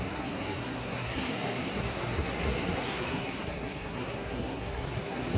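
Small surf breaking and washing up the sand in a steady wash, with wind rumbling on the microphone.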